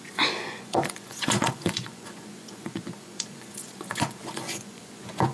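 Slime being pressed down into a clear plastic container, giving a handful of short, sharp squelching pops, the loudest about one and a half seconds in. The pops are trapped air forced out of the slime, the "farty" noise it makes.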